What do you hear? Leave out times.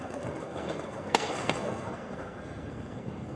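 Stunt scooter wheels rolling over stone paving slabs.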